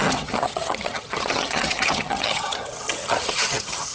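Corrugated cardboard box flaps being pulled back and handled: crackling and scraping of cardboard, loudest just after the start, then a run of smaller crackles and rubs.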